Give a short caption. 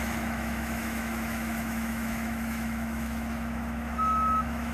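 John Deere compact track loader with a forest mulcher head running with a steady hum.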